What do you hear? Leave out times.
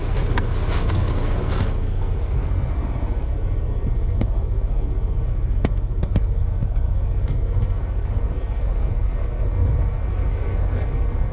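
Truck engine idling with a steady low rumble.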